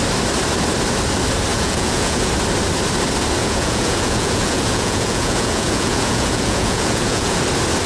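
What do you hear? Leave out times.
Steady rush of falling water from a waterfall, an even hiss with no pauses.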